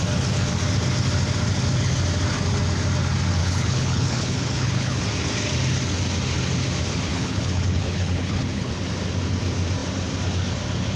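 Railroad tank cars of a long freight train rolling past at close range: a steady rumble of steel wheels on the rails.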